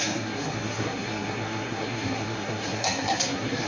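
Steady low electrical hum of lab equipment, with three quick light clicks a little after three seconds in.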